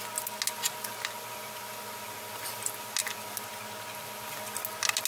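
Light, sharp clicks and taps of small objects being handled, in three brief clusters, over a faint steady hum.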